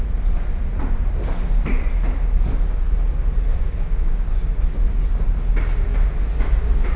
Walking on the road （ZhongShan N.Rd.）from Nanjing W. Rd. to Chang'an W. Rd., Traffic Sound, Binaural recordings, Zoom H4n + Soundman OKM II
20 January 2014, 13:11